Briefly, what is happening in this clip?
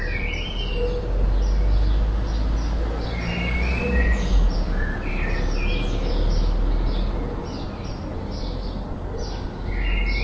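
Small birds chirping and twittering in quick short calls over steady background noise.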